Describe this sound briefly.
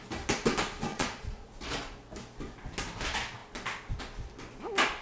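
Irregular knocks, taps and light clatters of toddlers playing on a hard floor.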